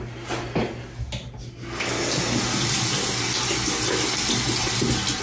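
Tap running into a bathroom sink, starting about two seconds in after a few faint clicks.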